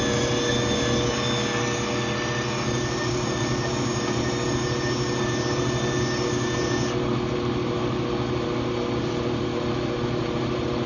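Ammco 4000E brake lathe running with a steady motor hum, while its electric feed motor whines as the crossfeed is jogged back. The whine stops about two-thirds of the way through and the hum carries on.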